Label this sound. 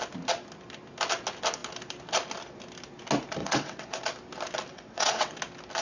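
Rubik's cube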